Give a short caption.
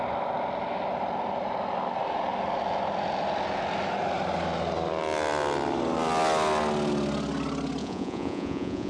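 Boeing Stearman biplanes' radial engines droning as they fly past.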